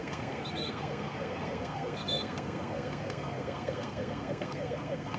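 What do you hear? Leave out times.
Many voices shouting and cheering together from the racing boats and the banks, over a steady motorboat engine hum.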